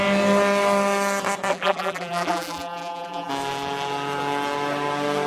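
Race car engine running at steady high revs. Its pitch falls steeply about halfway through, then holds steady at the lower note.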